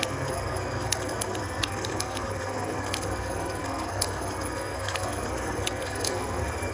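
Wood pulp molding machine running: a steady low hum from its geared motor as the engraved metal roller turns, with many irregular sharp clicks and ticks.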